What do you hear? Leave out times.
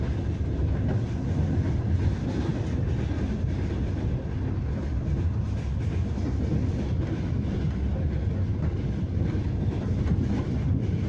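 Steady rumble and clatter of train wheels running over rails, heard from on board, while a freight train of tank and gondola wagons passes close by on the next track.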